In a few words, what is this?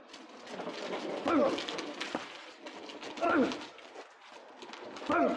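dog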